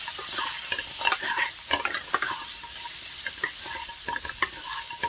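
Chicken pieces sizzling in hot oil in a nonstick wok while a wooden spatula stirs and turns them. The steady hiss is broken by frequent short scrapes and knocks of the spatula against the pan.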